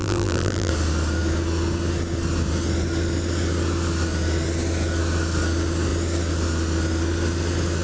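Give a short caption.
Heavy construction machine's diesel engine running at a steady speed, a constant low drone with no change in pitch or load.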